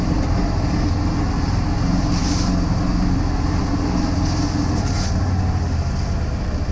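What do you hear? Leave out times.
Can-Am Defender HD10 side-by-side's 976 cc V-twin engine running steadily under way, heard from inside the open cab, with drivetrain and tyre noise.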